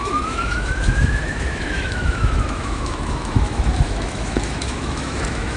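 An emergency siren wailing in slow sweeps: its pitch rises for about two seconds, falls for about two and a half, then rises again near the end. Under it is a steady hiss of rain.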